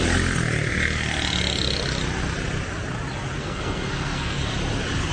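Street traffic with small engines running close by in a steady drone, including an auto-rickshaw passing.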